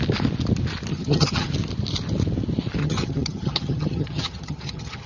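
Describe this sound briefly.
A horse moving about right beside the microphone: soft hoof steps and scuffs on leaf-covered ground with close rustling, heard as irregular small clicks over a low rumble.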